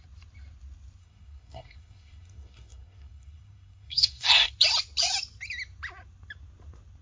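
Baby monkey squealing: a burst of about four loud, high-pitched squeals around four seconds in, followed by a few fainter squeaks.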